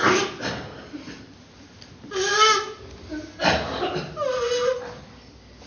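A few short, high-pitched cries and squeaks made by puppeteers voicing hand puppets, each under a second long, with pauses between.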